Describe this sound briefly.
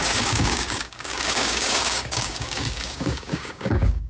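Tissue paper rustling and crinkling as a shoe is pulled out from its wrapping in a cardboard shoebox.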